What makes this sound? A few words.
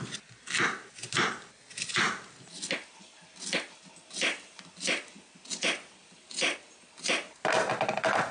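knife chopping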